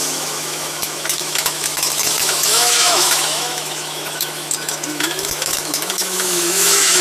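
Irregular metallic clicks and taps of a hand wrench working the engine fan's mounting nuts on the water pump pulley, with a couple of short murmured vocal sounds and a faint steady hum beneath.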